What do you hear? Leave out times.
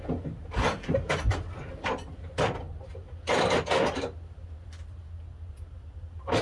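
Irregular knocks, clatters and scrapes of tools or metal parts being handled on a workbench, in several short bursts.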